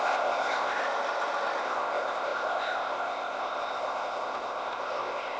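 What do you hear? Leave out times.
Many pigs squealing and screaming together in a loud, continuous din.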